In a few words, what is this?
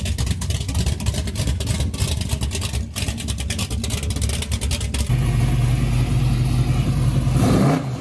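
car engine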